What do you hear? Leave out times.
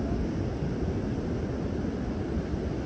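Wind buffeting the microphone over the steady wash of ocean surf, a gusty low rumble with no distinct events.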